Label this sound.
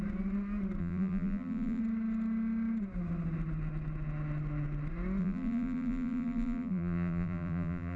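scooter engine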